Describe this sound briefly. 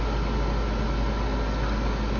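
Steady mechanical hum of aquarium filter equipment.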